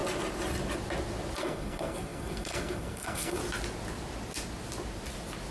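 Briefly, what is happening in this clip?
Lego bricks being handled and pressed together, with the rustle of the paper instruction booklet: faint, irregular clicks and rustles.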